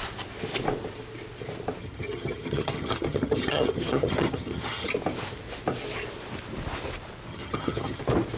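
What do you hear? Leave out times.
Cloth rag rubbing and wiping a bicycle wheel's rim and tire in a truing stand.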